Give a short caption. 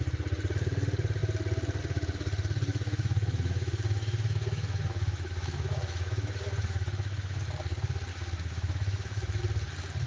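Motorcycle engine running steadily under way, heard from the rider's seat, with a loud, even low rumble.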